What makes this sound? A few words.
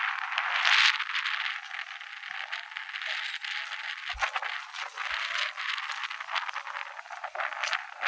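wind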